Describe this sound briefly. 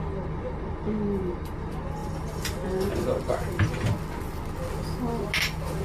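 Light clicks and knocks of a glass oil bottle and spice jars being picked up and set down on a kitchen counter.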